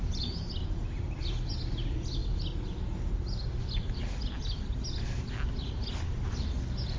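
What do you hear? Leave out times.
Small songbirds chirping and twittering busily, many short high calls overlapping, over a steady low rumble with a few faint clicks.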